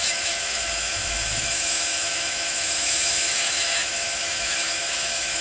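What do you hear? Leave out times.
Wood lathe spinning a small cherry spindle.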